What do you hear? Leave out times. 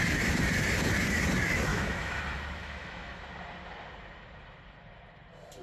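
High-speed passenger train passing at speed.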